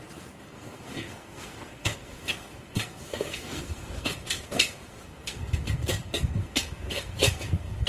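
Scattered small clicks, taps and rustles of hands handling things, coming more often in the second half. A low rumble joins about five and a half seconds in.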